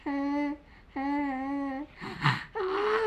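A voice cooing in a string of drawn-out, level vowel-like notes, four or five of them with short gaps, and a brief breathy puff partway through.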